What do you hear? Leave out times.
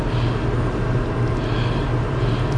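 Steady low hum of kitchen machinery.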